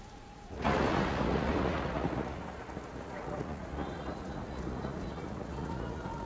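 Steady heavy rain, with a sudden loud thunderclap about half a second in that rolls off over the next two seconds while the rain goes on.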